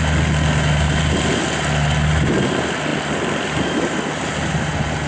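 Diesel engine of a tracked rice-sack carrier running steadily as it drives loaded through the rice stubble. Its low engine hum drops off about two seconds in.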